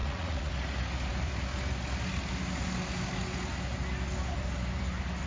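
JCB mini excavator's diesel engine running steadily while it swings its arm-mounted ride seats around.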